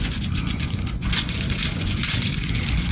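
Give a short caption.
A small plastic spinner toy whirring as it spins in the hand, a steady high whir. Scattered clicks and taps come from fingers handling and flicking it.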